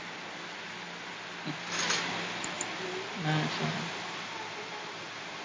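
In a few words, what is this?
room tone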